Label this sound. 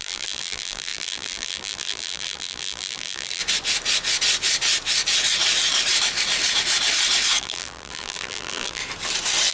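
sandpaper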